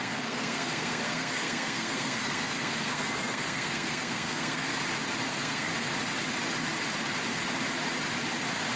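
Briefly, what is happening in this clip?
Silver EF510 electric locomotive standing at the platform with a steady hum.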